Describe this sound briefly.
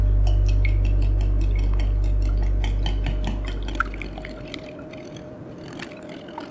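Wire whisk beating eggs and milk in a bowl: quick, faint clicks of the wires against the bowl with liquid sloshing.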